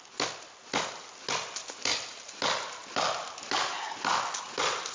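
Hatchet chopping into a small cedar trunk, a steady run of sharp strikes about two a second, cutting the wedge-shaped felling notch.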